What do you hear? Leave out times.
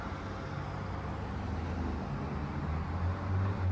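Road traffic passing on a busy street, a steady rush of tyres and engines.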